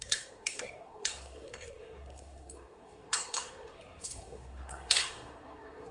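Metal spoon clinking and scraping against a small steel bowl and a glass mixing bowl as chopped onion is tipped in: a scatter of sharp clinks, the loudest about five seconds in. A faint steady hum runs underneath.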